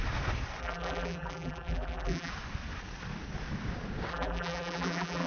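Wind buffeting the microphone of a moving skier, with the steady hiss of skis sliding and carving over groomed snow, the hiss swelling a little about four and a half seconds in.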